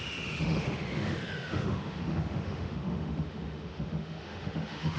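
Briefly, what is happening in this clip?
Storm effects for a hurricane: heavy wind and rain noise with a howling whistle that rises and falls in pitch.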